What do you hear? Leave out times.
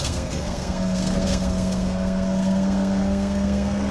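Rally car engine running hard, heard from inside the cabin.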